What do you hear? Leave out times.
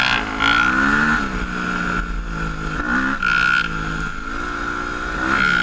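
Single-cylinder dual-sport motorcycle engine under way, its pitch rising and falling again and again as the throttle is opened and closed through the gears.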